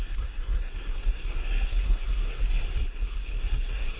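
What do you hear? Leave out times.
Loud, steady wind buffeting on the microphone at speed, over the rumble of a drift trike's wheels rolling on asphalt, with a hiss that swells now and then.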